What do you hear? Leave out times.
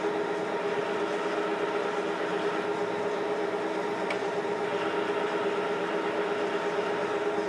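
1952 Monarch Series 60 engine lathe running under power: a steady hum from the headstock drive with the chuck spinning. A tool is hand-fed into the work, taking roughing cuts on a taper, which adds a light scraping hiss in stretches and a few faint ticks.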